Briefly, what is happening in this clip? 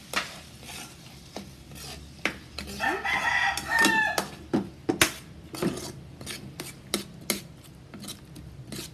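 A metal ladle scraping and clinking against an aluminium wok as garlic and onion sizzle in oil.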